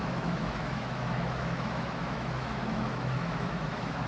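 Steady low mechanical hum under an even hiss.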